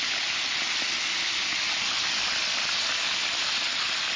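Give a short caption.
Mojarra fillets frying in a pan of very hot oil: a loud, steady sizzle with crackling and spitting throughout.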